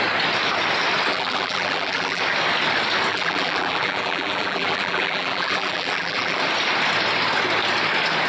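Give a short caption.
Heavy rain falling steadily on house roofs and running off the eaves, a dense even hiss full of fine drop impacts.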